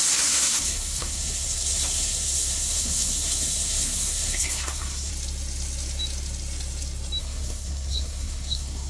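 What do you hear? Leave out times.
Food sizzling as it fries, in several stretches that start and stop abruptly, over a steady low hum of the van's engine idling.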